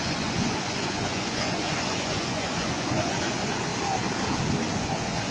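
Fast-flowing floodwater rushing and churning past in a steady torrent.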